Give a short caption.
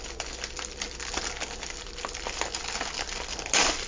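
Clear plastic packaging bag crinkling as it is handled.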